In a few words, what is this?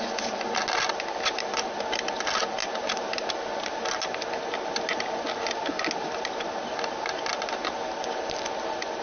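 cube pieces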